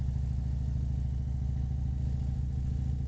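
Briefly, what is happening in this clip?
Harley-Davidson touring motorcycle's V-twin engine running steadily at cruising speed, heard from the rider's seat.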